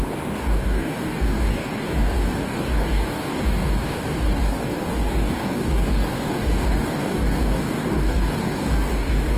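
Surf washing onto a sandy beach as a steady wash of noise, with wind buffeting the microphone in repeated short low rumbles.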